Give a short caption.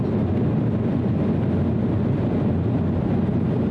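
Steady cabin noise of an Embraer 190 airliner in flight, heard from a window seat inside the cabin: the even, low drone of its GE CF34-10E turbofan engines and the airflow over the fuselage, unchanging throughout.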